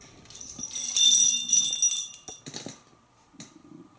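Small metal bells and discs on a hanging parrot toy jingling and ringing for about two seconds as the bird jostles the toy, then a brief clatter near the end.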